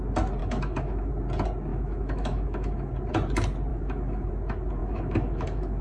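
Irregular light clicks and taps of hands working inside an opened Canon LBP 6000 laser printer, small plastic and metal parts knocking against each other, with two sharper clicks about three seconds in.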